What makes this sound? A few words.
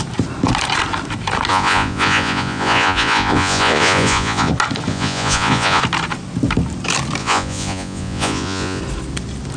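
plastic tray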